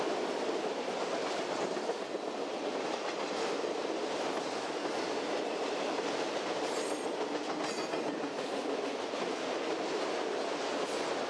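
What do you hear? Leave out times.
Freight train of autorack cars rolling past at steady speed: a continuous noise of steel wheels running on the rails, with a few faint clicks.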